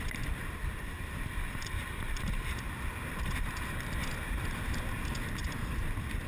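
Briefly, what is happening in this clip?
Bicycle ridden fast over brick paving: tyre rumble and the bike's rattling.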